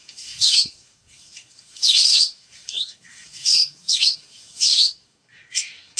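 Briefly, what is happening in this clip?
Lovebirds in breeding condition chattering: many short, high, shrill chirps and squeaks, with long stretches of fast, near-identical repeated notes. The calls break off abruptly into silence several times.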